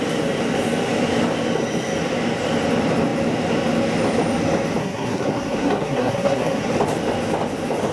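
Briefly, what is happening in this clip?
A KiHa 40 diesel railcar under way, heard from inside its driver's cab: the steady running noise of the engine and of the wheels on the rails, holding an even level throughout.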